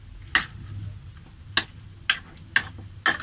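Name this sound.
spoon and bowl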